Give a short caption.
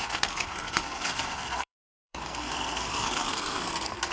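Toy quad bike's small motor and gears whirring as its plastic wheels roll over brick paving, with scattered clicks and rattles.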